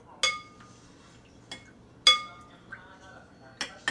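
Kitchenware clinking: about five sharp knocks of utensils against dishes, each ringing briefly. The loudest is a little over two seconds in, and two come close together near the end.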